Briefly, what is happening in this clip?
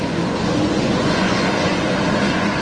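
A light twin-piston aircraft's engines drone low and steady.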